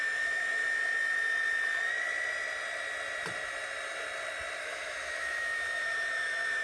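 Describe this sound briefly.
Battery-powered caulking gun motor whining as it drives a bead of urethane windshield adhesive onto the glass.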